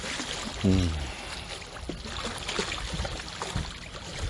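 Sea water lapping, with wind rumbling on the phone's microphone. About a second in, a person makes a brief vocal sound that falls in pitch.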